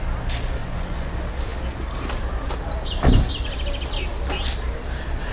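Outdoor ambience at a bike rack: a steady low rumble with a few short high bird chirps. About halfway through comes a sudden thump inside a quick run of even ticks.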